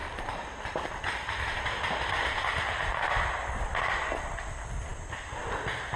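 Footsteps of a person running through woodland brush, rustling and crunching irregularly with scattered sharp snaps.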